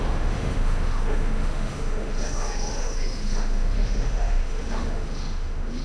Ambience of a quite active street where people are doing small work and some passing and chatting, birds.
(Binaural: Dpa4060 into Shure FP24 into Sony PCM-D100)